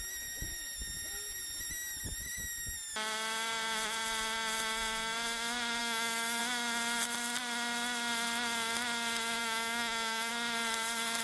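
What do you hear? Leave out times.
Pulsed MIG welding arc from a Fronius TPS 400i running on its pulse setting: a steady buzz with a hiss.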